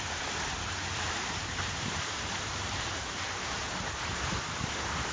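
Steady outdoor background hiss with irregular low buffeting, as of wind on the microphone.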